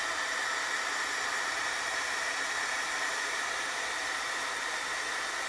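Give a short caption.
Handheld craft heat gun (embossing heat tool) running steadily: an even blowing hiss with a steady high whine, as it reheats embossing powder on a paper button to melt it smooth.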